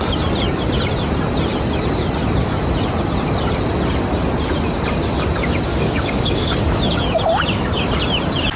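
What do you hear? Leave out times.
Chickens peeping.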